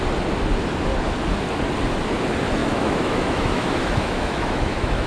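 Small Mediterranean waves washing onto a sandy beach in a steady rush of surf, with wind buffeting the microphone.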